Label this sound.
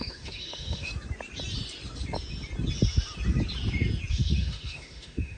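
bird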